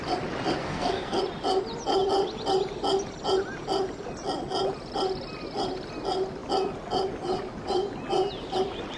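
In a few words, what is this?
howler monkey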